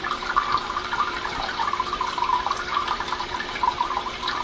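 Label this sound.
water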